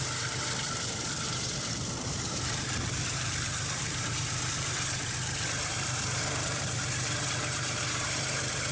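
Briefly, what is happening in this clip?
Steady engine drone with road and wind noise from a car driving alongside a diesel freight train, holding an even level throughout.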